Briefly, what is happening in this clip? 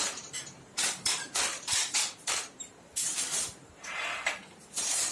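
Handloom with a korvai border-turning attachment being woven on.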